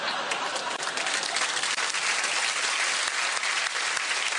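Studio audience applauding: a dense, steady clatter of many hands clapping.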